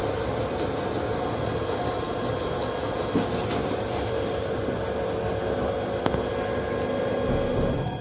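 LG Direct Drive front-loading washer dryer running, with water moving and gurgling inside it over a steady hum. The hum cuts off shortly before the end, leaving it quieter.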